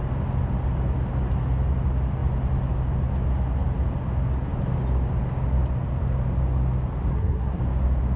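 Steady in-cab drone of a Volvo FH460 LNG semitrailer truck cruising at motorway speed: low engine hum with even tyre and road noise. The trailer's freezer unit is running behind it, described as not that loud.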